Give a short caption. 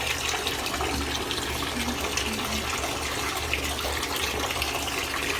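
Water running steadily from a tap into a bathtub while a dog is washed.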